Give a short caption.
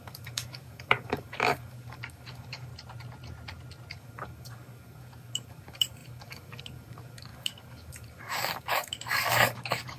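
Close-miked eating sounds: chewing, with several short slurps as spicy mala jjamppong udon broth is sipped from a small bowl, and a few light clicks.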